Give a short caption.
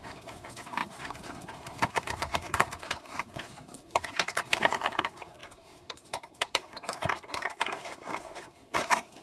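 Workbench handling noises: scattered clicks, taps and knocks of small parts and hand tools being picked up and set down.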